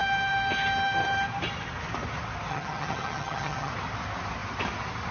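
A horn sounds one steady note for about a second and a half. Under it a steady low rumble with scattered clicks runs on.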